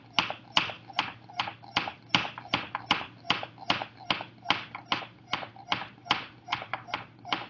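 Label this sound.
bottle pump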